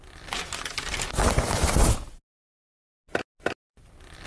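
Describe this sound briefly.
Cling film and paper crinkling and rustling in several short bursts of handling.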